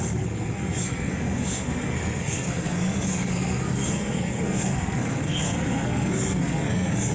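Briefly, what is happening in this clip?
Steady low rumble of engines and road traffic.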